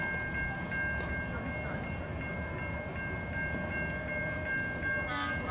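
Grade crossing bell ringing as a steady two-note tone. About five seconds in, a horn starts over it: the CSX high-rail truck sounding its horn at the crossing.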